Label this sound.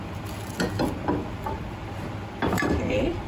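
tortilla press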